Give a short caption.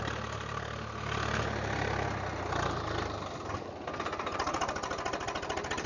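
Tractor engine running under load as it pulls a seed drill through tilled soil.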